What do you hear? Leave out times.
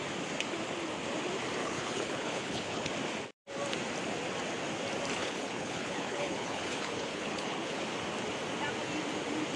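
Steady rushing of a swollen, muddy river's current along the bank.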